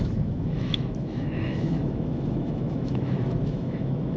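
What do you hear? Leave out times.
Steady low road and tyre rumble inside the cabin of a 2023 Chevy Bolt EUV electric car driving at low speed, with no engine note.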